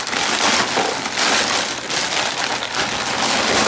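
Plastic packaging crinkling and rustling in uneven spells as a plastic poly mailer is opened and its wrapped contents pulled out.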